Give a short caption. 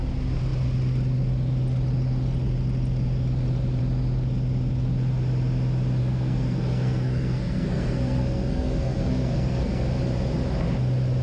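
The single piston engine of a high-wing light aircraft, heard from inside the cabin. It drones steadily at high power through the takeoff run on a grass strip and the climb-out.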